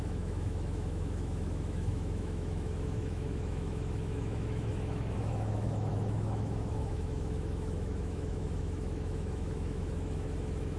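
Pickup truck engine running as the truck creeps along a snowy street, a steady low rumble that swells slightly a little past the middle.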